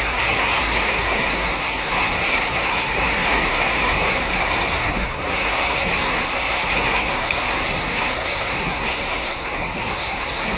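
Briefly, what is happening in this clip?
Steady rush of heavy rain and tyre spray on a wet road, heard from inside a moving car through its dashcam microphone.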